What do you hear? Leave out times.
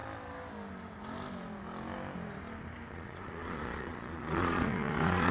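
Small single-cylinder engine of a Honda Monkey-style minibike running and revving as it rides by.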